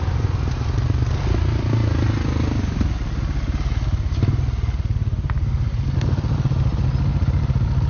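Adventure motorbike engine running steadily while riding a rough dirt track, with clatter and a few sharp knocks from the bike over the ground.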